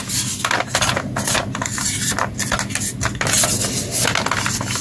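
Hard plastic shell of a Nerf Strongarm blaster being handled: scattered light clicks and scrapes of plastic parts rubbing and knocking against each other.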